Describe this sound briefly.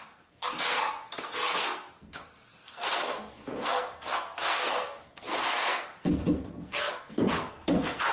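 A trowel scraping and spreading tile mortar over a concrete floor while setting floor tiles.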